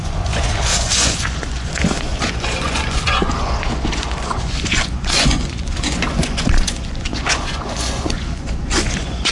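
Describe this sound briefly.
Scattered scrapes and knocks of a shovel scooping soil from a wheelbarrow and dumping it into a planting hole, mixed with footsteps and gloved hands pressing loose dirt down.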